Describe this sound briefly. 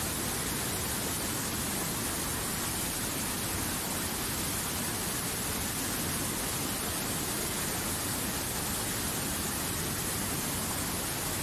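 Steady rushing of a fast mountain river.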